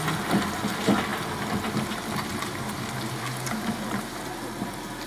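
Trolleybus running under the overhead wires, its trolley heads sliding along the wires with a steady hiss and a couple of sharp clicks about half a second in.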